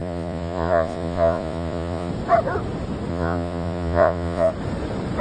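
Dog barking: about seven short barks, starting about half a second in, over the steady rush of ocean surf.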